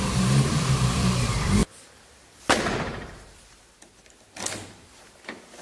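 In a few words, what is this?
hammer; car engine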